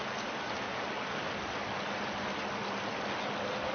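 Shallow river water flowing over a stony bed: a steady, even rushing.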